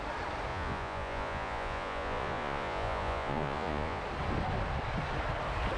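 Water rushing through an enclosed tube water slide as an inflatable ring slides down it: a loud, steady rush.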